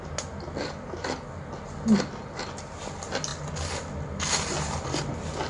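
Close-up eating sounds of someone eating with her fingers: soft chewing and lip smacks with small mouth clicks. A short hum about two seconds in and a brief rustle a little past the middle.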